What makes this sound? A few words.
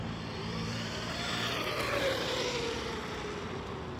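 RC truck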